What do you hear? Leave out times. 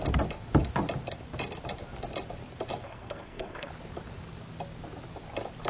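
Mostly quiet.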